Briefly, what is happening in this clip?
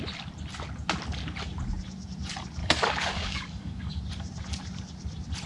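Water sloshing and splashing, with scattered sharp clicks and ticks over a steady low rumble.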